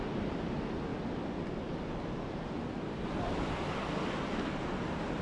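Ocean surf washing onto the beach, a steady rushing wash with wind buffeting the microphone; it swells a little louder from about three and a half seconds in.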